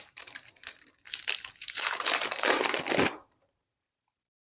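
Trading card pack wrapper crinkling and tearing as the pack is ripped open by hand. It is loudest from about two to three seconds in and stops suddenly about a second later.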